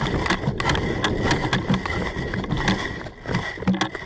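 Rumbling, clattering handling noise from a head-mounted action camera as the player moves with his airsoft rifle, with irregular knocks from gear and footsteps; it eases off a little after about three seconds, with one sharp knock shortly after.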